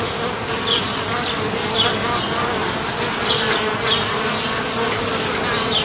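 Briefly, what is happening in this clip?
Honeybees buzzing at the hive entrance as foragers land and take off: a steady, even hum. Short high chirps come and go over it.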